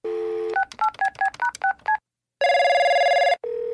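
A telephone call being placed: a brief dial tone, then about seven quick touch-tone (DTMF) key beeps, then the line ringing with a loud buzzing tone for about a second followed by a shorter steady tone.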